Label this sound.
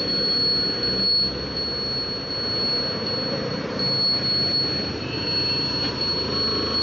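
traffic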